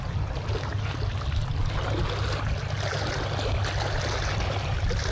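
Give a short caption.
Wind rumbling on the microphone over water washing against shoreline rocks, with a few light clicks.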